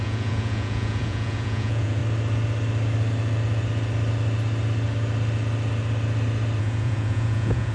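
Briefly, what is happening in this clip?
Small fishing boat's engine started with the key: a steady high beep sounds while it cranks.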